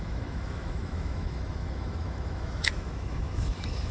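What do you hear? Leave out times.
Steady low outdoor rumble.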